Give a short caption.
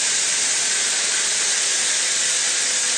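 Large circular saw blade of a TGQ 160 stone cutting machine cutting through a stone block under water spray: a loud, steady high hiss with a faint hum underneath.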